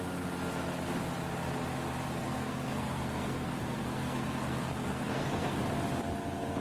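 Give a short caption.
Rescue airboat's engine and large air propeller running under way, a steady drone whose pitch shifts a couple of times as the throttle changes.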